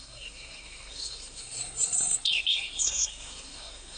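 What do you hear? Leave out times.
Wild birds singing and calling.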